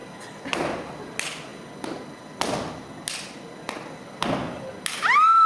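Step team stomping and clapping in an even rhythm, about one sharp hit every two-thirds of a second. Near the end, shrill cheers and whoops break out.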